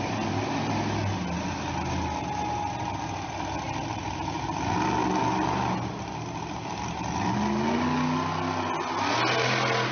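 Monster truck engine revving up and down, its note rising and falling several times. Near the end come a few sharp knocks and clatter as the truck climbs onto crushed cars.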